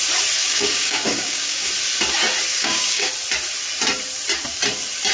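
Crab meat frying in garlic oil in a stainless steel pan, sizzling steadily while a utensil stirs it, knocking and scraping against the pan about twice a second.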